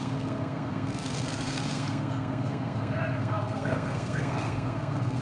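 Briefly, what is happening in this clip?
Heavy equipment's diesel engine running steadily.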